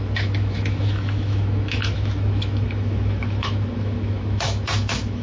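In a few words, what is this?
plastic cups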